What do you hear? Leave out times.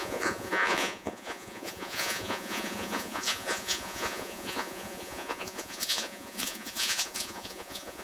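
Metal fork and spoon clinking and scraping against a metal serving tray while eating, in scattered short clicks.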